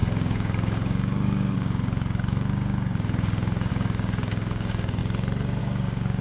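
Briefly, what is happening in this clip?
Engine of a remote-controlled tracked mower running steadily while it cuts into tall grass, a constant low drone whose level barely changes.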